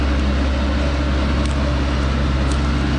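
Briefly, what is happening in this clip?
Engine of a log-laden truck running steadily under load as it climbs a muddy slope, with a few faint clicks.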